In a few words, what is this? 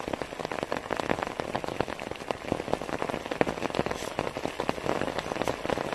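rain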